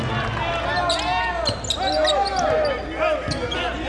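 Sneakers squeaking on a hardwood basketball court many times in quick succession, with a basketball bouncing.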